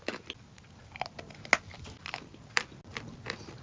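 Close-up crunching and chewing of a mouthful of chalk: irregular crisp crackles roughly every half second, the sharpest about halfway through and again near three seconds in.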